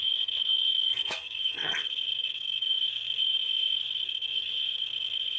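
Ludlum Model 14C Geiger counter's audio, driven by the 44-7 alpha-beta-gamma end-window probe over uranium ore, counting so fast that the clicks merge into a steady high-pitched buzz, about 10,000 counts a minute. A couple of short handling knocks in the first half.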